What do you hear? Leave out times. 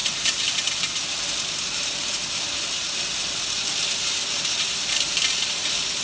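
MWCA Mini Wrap candy wrapping machine running steadily, with a dense, continuous rattle and clicking of hard candies being fed around its rotary disc feeder bowl and the wrapping mechanism cycling.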